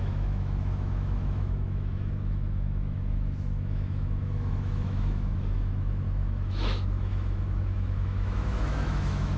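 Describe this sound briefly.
A heavy diesel engine idling steadily, with a few short, sharp noises over it.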